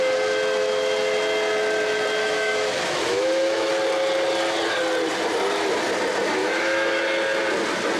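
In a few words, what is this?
model train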